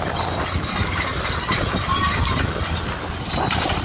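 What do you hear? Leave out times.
Caterpillar crawler bulldozer running under load, a steady low engine rumble, while the heavy chain it tows clanks and rattles link on link, dragging and scraping through brush as trees are pulled down.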